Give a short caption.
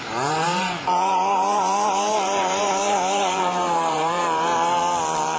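Small two-stroke gas engine of a 1:5 scale 23cc RC off-road buggy, revved up and down in a few short bursts.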